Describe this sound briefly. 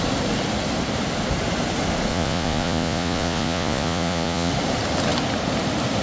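Rushing river water, a steady unbroken noise.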